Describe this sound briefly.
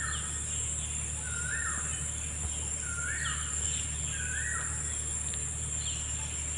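Steady high-pitched chorus of insects.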